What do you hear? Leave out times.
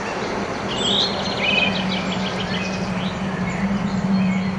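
Outdoor waterside ambience: a steady high insect trill runs throughout, with birds giving scattered short chirps and whistles.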